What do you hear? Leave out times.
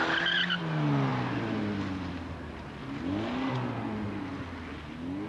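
Car engine revving up and down as the sedan is thrown through tight turns around cones, with the tyres squealing.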